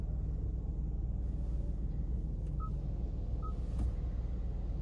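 Two short button-press beeps from a car's infotainment touchscreen, about a second apart, over a steady low hum inside the car, with a click about four seconds in.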